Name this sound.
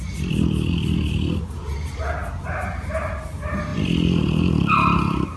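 dog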